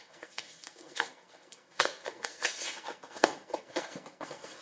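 A Priority Mail box being opened and its bubble-wrap packing handled: irregular crinkling and rustling with sharp crackles and clicks, loudest about two seconds in and again a little past three seconds.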